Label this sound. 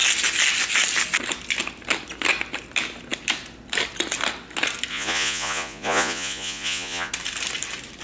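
food preparation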